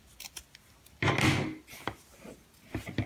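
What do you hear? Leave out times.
Scissors cutting through a wide woven elastic band.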